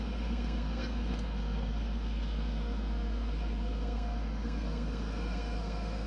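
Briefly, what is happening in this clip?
Tata Hitachi ZAXIS 140 hydraulic excavator's diesel engine running steadily under working load as the machine swings, digs and loads a tipper truck, with a few short knocks from the bucket and digging.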